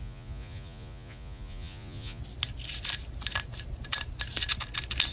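Small steel ratchet pawls being fitted onto their posts in a ratchet's mechanism housing: light metal clicks and scrapes, starting about halfway through, with two sharper clicks near the end.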